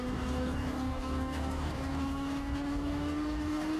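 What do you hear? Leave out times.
BMW HP4 superbike's inline-four engine running at high revs, its pitch climbing slowly as the bike accelerates.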